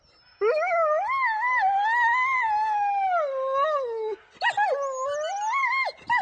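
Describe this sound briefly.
Wolf howling: a series of long, wavering howls that slide up and down in pitch, with short breaks between them.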